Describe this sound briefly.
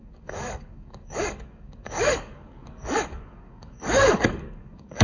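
Cordless impact driver driving a wood screw through a cabinet hinge in short trigger pulls.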